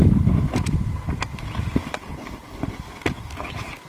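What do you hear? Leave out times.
Skis swishing and crunching through snow in a steady stride, with sharp clicks among the strokes, close to the microphone.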